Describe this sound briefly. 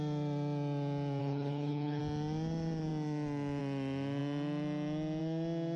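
Muffler-modded Stihl chainsaw.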